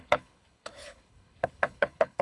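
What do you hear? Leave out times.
Cleaver chopping fast on a round wooden chopping board, mincing snail meat with dried red chillies into a paste.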